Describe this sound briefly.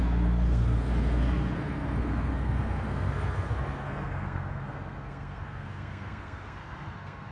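A motor vehicle going past.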